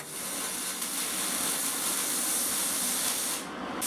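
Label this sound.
welder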